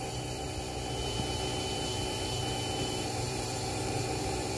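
School bus dashboard switched on with the key, engine not started: a thin, high, steady buzzer tone sounds for about three seconds, the wait-to-start buzzer by the owner's guess. Under it runs a steady mechanical hum that grows a little louder about a second in.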